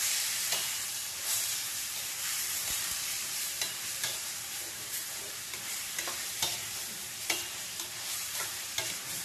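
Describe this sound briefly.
Chicken pieces sizzling steadily in hot oil in a stainless steel pan as they brown.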